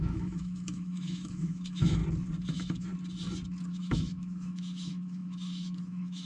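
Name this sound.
hum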